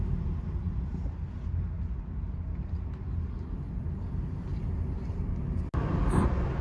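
Road and tyre noise heard inside the cabin of a Nissan Leaf electric car on the move: a steady low rumble, with no engine sound. About five and a half seconds in it drops out for an instant and comes back a little louder.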